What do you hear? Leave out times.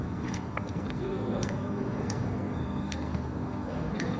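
Light metallic clicks, taps and a few short scrapes from hand tools and small metal parts as the valve housing of a clutch booster is dismantled on a bench, over a steady background hum.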